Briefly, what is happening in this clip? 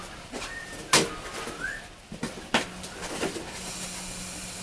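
Foam packing block being worked out of an Anycubic Photon resin printer's enclosure.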